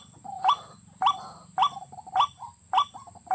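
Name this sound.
watercock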